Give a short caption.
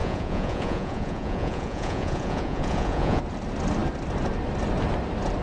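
Steady rumbling noise of a moving vehicle.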